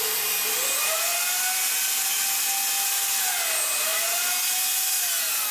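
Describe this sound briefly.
Lamello biscuit joiner running and plunging its blade into the mitered wooden frame to cut biscuit slots, its motor whine rising and falling over and over.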